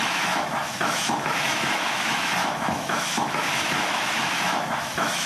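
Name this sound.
noise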